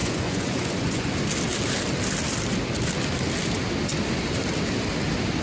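Steady rush of a flowing river, with a few faint crinkles from aluminium foil being folded around a block of meat.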